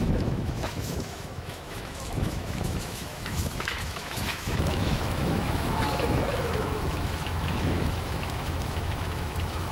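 Wind buffeting the camera microphone, a steady low rumble with gusts, and a single sharp tap about three and a half seconds in.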